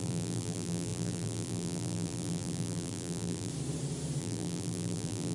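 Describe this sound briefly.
Steady hum and even air hiss of a spray-paint booth's ventilation, unchanged throughout.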